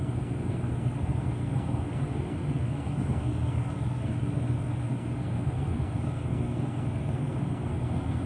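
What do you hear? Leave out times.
Top-load washing machine spinning a load of towels in its drum: a steady low motor hum with a few steady tones above it, unchanging throughout.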